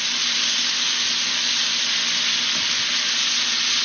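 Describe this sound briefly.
Floured burbot chunks deep-frying in hot oil in a cast-iron skillet, sizzling steadily, the oil still bubbling hard because the fish is not yet done.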